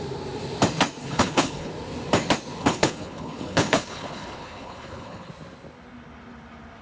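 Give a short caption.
Berlin S-Bahn electric train pulling out and accelerating past: its traction motors whine, rising steadily in pitch, under loud paired clicks of wheels over rail joints that come faster and faster.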